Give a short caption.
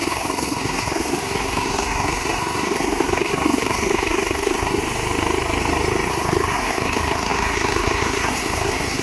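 Airbus H135 trauma helicopter running on the ground with its rotor turning, a steady turbine whine over the rotor noise, as it readies for lift-off.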